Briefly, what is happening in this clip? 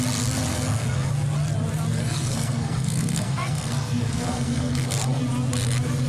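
Engines of several autocross race cars running and revving as they lap a dirt track, a mix of steady drone and rising and falling revs, with voices among the spectators.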